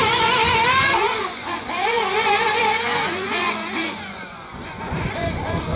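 Small nitro engines of 1/8-scale RC buggies buzzing, their pitch wavering quickly up and down with the throttle. The sound drops away for a moment about four seconds in.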